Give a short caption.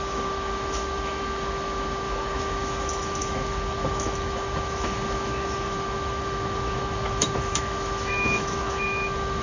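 Heathrow ULTra pod's steady electric hum while it stands at the station, two held tones over a low rumble.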